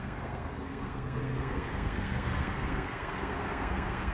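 Road traffic on a busy multi-lane road: a steady hum of vehicle engines and tyres, getting louder about a second in as the shop's glass door opens to the street.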